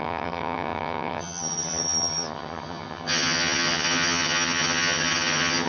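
A montage of city noise. First a low traffic and train hum, with a brief high squeal about a second in. Then a pneumatic jackhammer breaking up paving, steady and loud, from about two and a half seconds in. Near the end it gives way to louder railway noise.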